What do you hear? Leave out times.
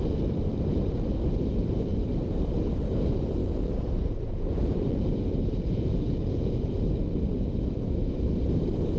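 Wind buffeting the microphone at speed on a downhill ride: a loud, steady low rumble, with a fainter steady whine above it.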